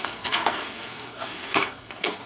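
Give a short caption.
A cat pawing and nosing at the holes of a cardboard puzzle box: irregular scrapes on the cardboard with small clicks and rattles.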